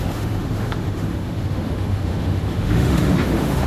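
2003 Nissan Pathfinder's 3.5-litre V6 running at low crawling speed as the SUV creeps over rocks, a steady low rumble with a few faint ticks from the tyres on rock and dirt.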